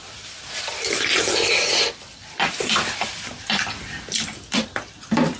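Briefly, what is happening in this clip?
Chopsticks and a fork clinking and scraping against a ceramic bowl as noodles are stirred and lifted, in several clusters of sharp clicks.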